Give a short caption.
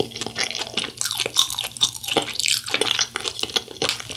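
Close-miked biting and chewing of a fried cheese ball.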